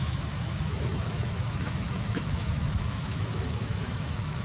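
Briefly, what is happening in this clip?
A steady high-pitched insect drone over a low rumble, with a few faint clicks.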